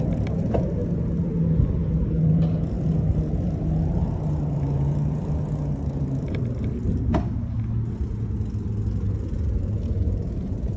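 Bicycle riding over city pavement: tyre rumble and wind noise with a steady low hum that drops in pitch about seven seconds in. A couple of sharp knocks cut through, the loudest about seven seconds in.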